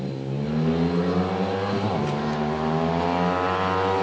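A Honda CRF50-based minimotard's small single-cylinder engine revving hard on track. The pitch climbs steadily for a couple of seconds as it accelerates, then drops sharply near the end.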